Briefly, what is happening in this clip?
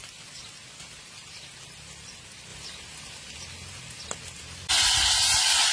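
A soft steady hiss with a few light clicks.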